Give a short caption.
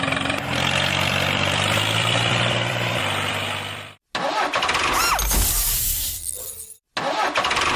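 An engine-like vehicle sound.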